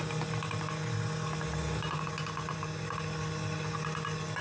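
Stand mixer running with a steady motor hum as it beats pastry cream with a flat beater, overlaid by clusters of light, sharp clicks and taps while powdered sugar is tipped in from a small metal bowl.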